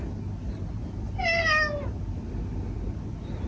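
A cat meowing once, about halfway through: a single call of under a second that falls slightly in pitch.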